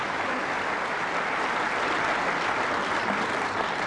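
Audience applauding steadily, the clapping dying away right at the end.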